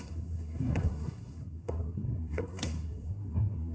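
Light clicks about a second apart over a steady low hum: the brake pedal being pumped from inside the car to build pressure while the brakes are bled.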